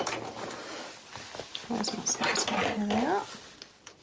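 A domestic sewing machine stitching for a moment and stopping with a few clicks as the seam ends. About two seconds in comes a short voice-like sound that rises in pitch at its end.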